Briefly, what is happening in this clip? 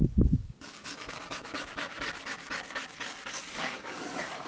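Sheets of paper handled right at a close microphone.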